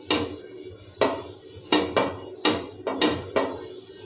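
Flat metal tawa on a gas stove giving irregular sharp metallic knocks, about two a second, as oil is rubbed over it with a cloth pad and the pan shifts on the burner.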